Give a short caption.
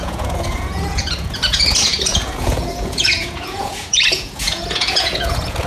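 A flock of budgerigars chirping and chattering, many short high calls overlapping in bursts that swell and fade.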